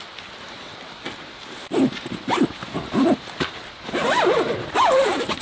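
A cloth shelter wall being pulled and stretched by hand over its poles. The fabric rasps and gives a run of short squeaks that rise and fall in pitch, starting about two seconds in and loudest near the end.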